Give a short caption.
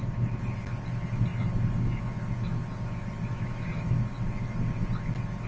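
Steady low electrical hum with faint background noise.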